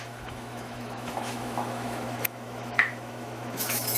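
Kitchen utensils and containers being handled: two sharp clicks a little over two seconds in, the second ringing briefly, then a short rustle near the end, over a steady low hum.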